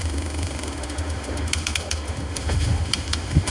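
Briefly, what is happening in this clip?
Low rumble of wind buffeting a phone's microphone.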